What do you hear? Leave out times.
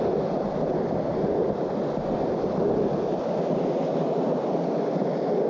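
Steady rushing noise of wind buffeting the camera microphone, with tyres rolling over dirt and rock, as a mountain bike descends a rocky trail.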